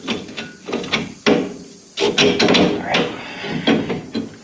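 Irregular metallic clinks and knocks as U-bolts and a lift block are handled and fitted against a truck's rear leaf spring, with a cluster of sharper knocks about halfway through.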